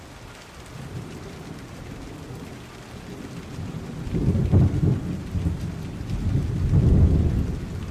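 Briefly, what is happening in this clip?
Steady rain falling.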